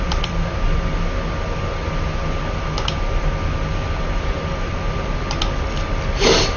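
Clicking at a computer: four short pairs of sharp clicks spread a couple of seconds apart, with a brief rustle about two-thirds of the way through.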